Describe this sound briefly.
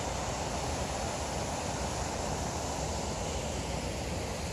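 Artificial rock waterfall: a steady, even rush of falling water.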